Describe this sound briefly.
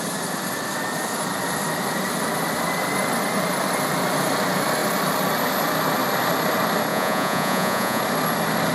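Air ambulance helicopter's turbine engines winding up.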